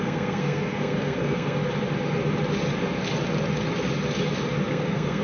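A steady low machine hum, like a fan or blower motor, with a couple of light clicks of metal utensils on the grill.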